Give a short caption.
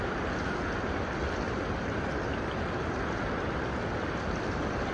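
Fast-flowing canal water rushing past the bank close by, a loud, steady, unbroken rush.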